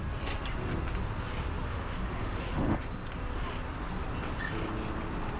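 Steady rumble of wind and road noise on a bicycle-mounted action camera while riding, with a short louder swell about two and a half seconds in.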